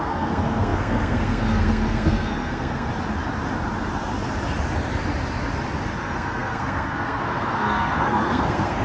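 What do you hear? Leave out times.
Road traffic going by: a steady wash of passing vehicles.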